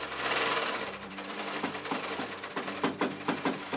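A sewing machine runs fast through fabric with a steady whir. From about two seconds in it gives way to quick, sharp, ringing taps, about five a second, from a small hammer striking work held on a bench.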